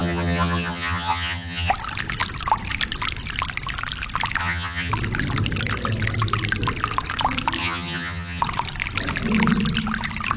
Largentière, France - Small stream
In an underground silver mine, a small stream in a sloping tunel.